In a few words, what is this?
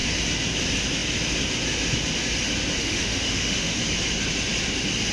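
machine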